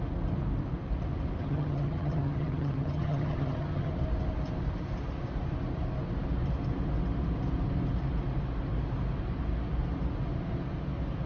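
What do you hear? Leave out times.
Steady road and engine noise inside a car cruising on a highway: a continuous low rumble of tyres on the road, with a faint whine that drifts slightly up and down.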